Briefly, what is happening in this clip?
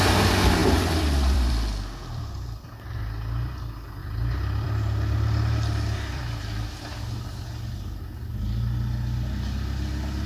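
Land Rover Discovery 1's 200Tdi four-cylinder turbodiesel engine revving under load as the truck climbs muddy ruts.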